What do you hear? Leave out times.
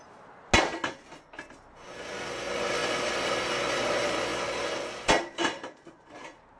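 Metal-cutting band saw cutting through steel tubing in three long passes, with a thin steady whine during the first and last. Sharp metal clanks fall between the cuts.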